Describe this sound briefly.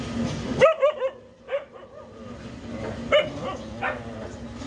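Hungry puppies whining and yelping in short high cries as they try to nurse from their mother.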